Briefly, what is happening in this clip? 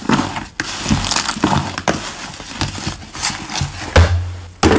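Hands squeezing and kneading thick slime.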